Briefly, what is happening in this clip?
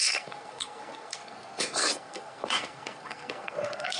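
Close-miked eating of freshwater snails cooked in curry: the meat sucked from the shells in several short, sharp slurps, between chewing and light clicks of the shells. A faint steady hum runs beneath.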